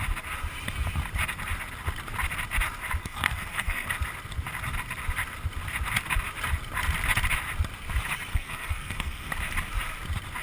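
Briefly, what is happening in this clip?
Mountain bike rolling over dirt singletrack, its tyres rumbling and the bike rattling over the rough trail in a steady stream of small clicks, with wind buffeting the microphone.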